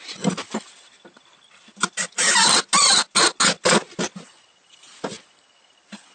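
A glued wooden dowel being worked into a tight hole in a pine board: wood rubbing against wood in a quick run of about ten short rasping strokes, starting about two seconds in, after a few softer rubs.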